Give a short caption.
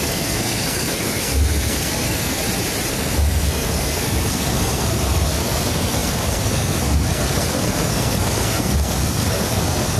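Loud, steady rush of falling water, unbroken throughout.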